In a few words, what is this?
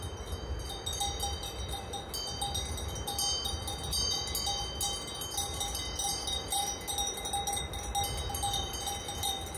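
bells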